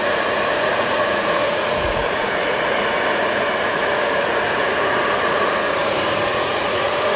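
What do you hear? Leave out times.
Old hand-held hair dryer blowing hot air: a constant rush of air with a steady motor whine.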